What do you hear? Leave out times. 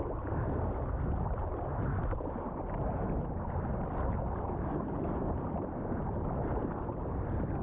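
Ocean water sloshing and splashing against a water-level action camera as a surfer paddles out.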